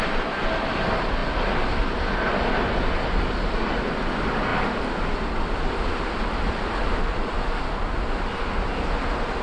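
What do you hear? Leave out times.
Steady noise of jet airliner engines with low wind rumble on the microphone.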